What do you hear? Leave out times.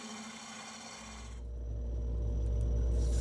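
Wood lathe spinning a wooden blank while a turning tool cuts it.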